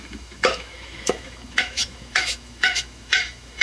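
Wooden spoon knocking against the side of a metal pot while stirring thick custard, seven light clacks about two a second, each with a short metallic ring.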